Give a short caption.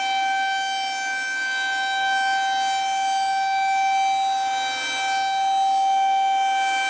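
Federal Signal 2001-SRN rotating electromechanical outdoor warning siren sounding the steady "alert" tone used for a tornado watch test.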